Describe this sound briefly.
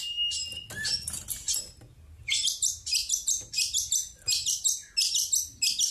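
Long-tailed shrike chattering.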